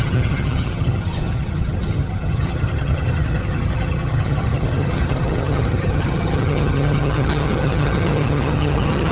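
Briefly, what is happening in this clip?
Class 35 Hymek diesel-hydraulic locomotive running past hauling a rake of coaches.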